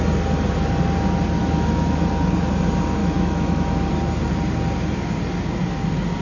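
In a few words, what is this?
engine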